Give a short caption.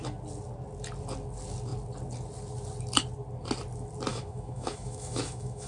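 Close-up chewing and crunching of raw carrot.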